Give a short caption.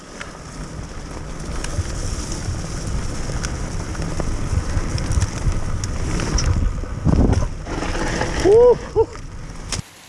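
Mountain bike ridden fast down a dirt trail: wind buffeting the microphone together with tyre and frame rattle, louder as the speed builds.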